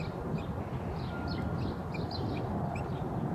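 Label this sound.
birds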